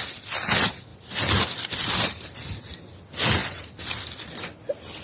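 Rustling and tearing of forest-floor vegetation being disturbed, in several irregular bursts.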